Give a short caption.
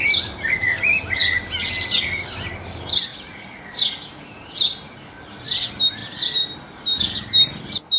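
Small garden songbirds calling.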